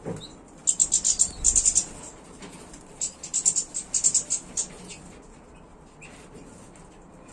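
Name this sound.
finch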